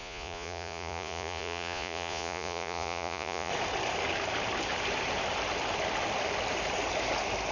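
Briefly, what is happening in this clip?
Shallow creek water running.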